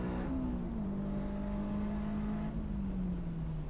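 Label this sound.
car engine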